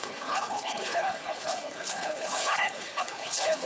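Indistinct chatter of several passers-by talking at once on a busy pedestrian promenade, with no single voice clear.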